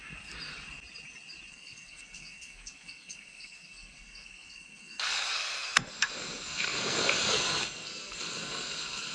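Crickets chirping steadily. About five seconds in, a loud hiss starts abruptly, with a sharp click about a second later.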